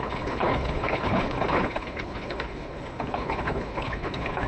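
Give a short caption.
Inside a 4x4 SUV crawling over a rough, muddy dirt track: the engine runs low and steady in a low gear under a bed of tyre and road noise.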